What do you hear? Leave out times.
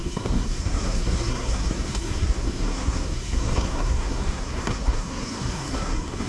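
Mountain bike riding down a dirt trail: a steady rumble of tyres over the ground, with frequent clicks and rattles from the bike, and wind buffeting the camera microphone.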